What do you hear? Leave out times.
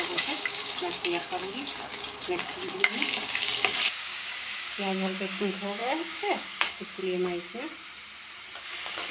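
Chopped onions sizzling in hot oil in an iron kadhai, with a metal spatula scraping and clacking against the pan as they are stirred.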